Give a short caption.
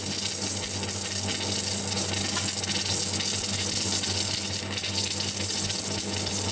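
Steady hiss of an electric welding arc from an automatic pipe welding machine's torch laying a weld on a steel pipe, over a steady low electrical hum.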